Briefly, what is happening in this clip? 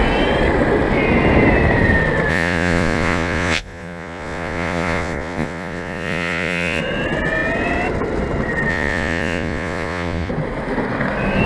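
Evolve Bamboo GT electric longboard rolling over rough asphalt. The wheels rumble, and the motors whine in pitch glides that rise and fall as the board speeds up and slows.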